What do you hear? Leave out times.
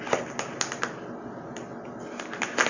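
Plastic zip-lock bag crinkling and crackling as it is handled and pulled open, in a string of short, sharp, scattered crackles.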